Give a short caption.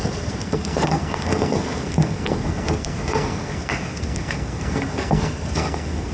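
Small wooden model-kit pieces clicking and scraping faintly as fingers fit them together.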